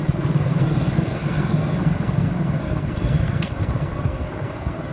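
A steady low engine-like rumble, with two light clicks from small plastic parts being handled, about one and a half and three and a half seconds in.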